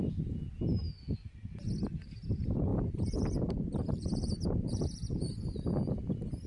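Birds chirping in short bursts of high notes, with one falling whistle about half a second in, over a loud, uneven low rumble.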